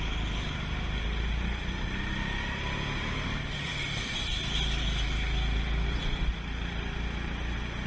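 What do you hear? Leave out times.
Go-kart running flat out around an indoor track, heard from on board: a steady loud drive noise with a pitch that rises and falls as it speeds up and slows for corners.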